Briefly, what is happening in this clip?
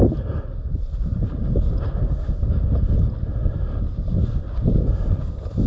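Wind buffeting the microphone: a loud low rumble that swells and drops in irregular gusts, with faint rustles of dry grass as the wearer walks.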